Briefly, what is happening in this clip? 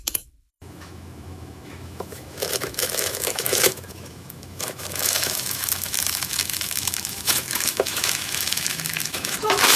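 Hands squeezing foam-bead (floam) slime.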